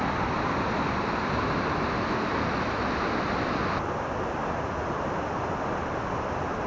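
Steady rushing roar of a mountain waterfall and its stream of falling, tumbling water. A little past halfway the higher hiss drops away abruptly, leaving a duller rush.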